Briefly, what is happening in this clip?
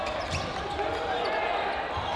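Players' calls and shouts carrying across a large sports hall, with repeated thuds of cloth dodgeballs and feet on the wooden court.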